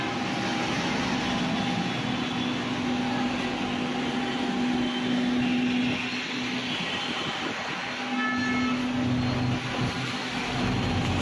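A steady mechanical hum over a background rush, dropping out briefly a little past the middle, with a short high tone about eight seconds in.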